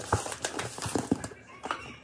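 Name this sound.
paper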